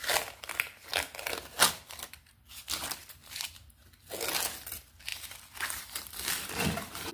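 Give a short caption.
Blue painter's tape being peeled off an engraved wooden sign by hand, in a run of irregular ripping, crinkling pulls.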